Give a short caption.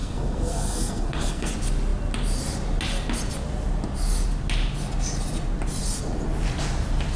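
Chalk drawing on a chalkboard: a run of short scratching strokes with sharp taps as the lines of a diagram go on.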